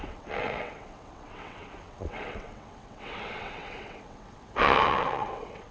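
A person breathing hard in a few separate noisy breaths, close to the microphone. About four and a half seconds in comes one much louder, sudden exhale that fades over about a second.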